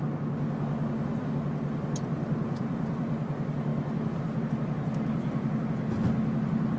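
Steady cabin drone of a Scion tC driving at an even speed, heard from inside the car: engine and road noise with no change in pitch.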